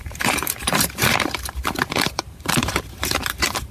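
A shiny plastic-foil Lego minifigure blind bag being torn open and crinkled by hand, with irregular crackles throughout.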